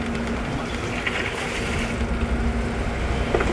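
Boat engine running steadily with a constant hum, under a rush of wind and water.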